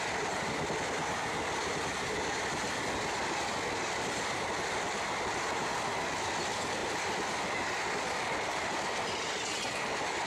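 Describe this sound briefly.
An Indian Railways diesel-hauled passenger train approaches, growing louder.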